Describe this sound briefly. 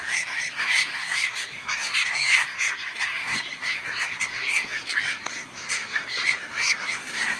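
A large feeding flock of gulls, herring gulls among them, cackling and yelling over one another in a continuous din of overlapping cries as they feast on a swarm of krill at the surface.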